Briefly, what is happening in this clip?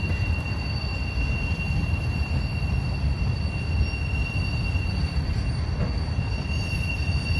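Empty railroad flatcars rolling past with a steady low rumble.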